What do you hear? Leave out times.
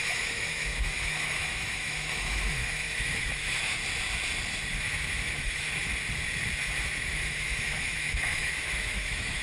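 Motorboat under way: its engine runs steadily under the noise of water and wind rushing past.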